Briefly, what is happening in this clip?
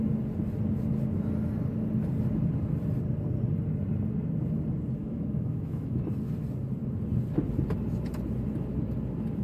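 Engine and road noise heard from inside a moving car's cabin.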